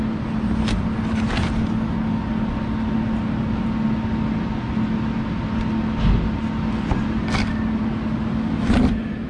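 Steady low machine hum, with a few scattered light clicks and knocks, a small cluster of them near the end.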